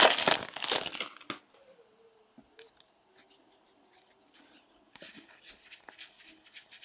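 Foil wrapper of a baseball card pack crinkling and tearing open for about two seconds. After a pause, a stack of trading cards is slid through the hand one card after another, a quick run of light ticks near the end.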